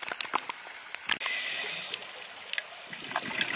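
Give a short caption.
Water sloshing and gurgling, heard through an underwater camera.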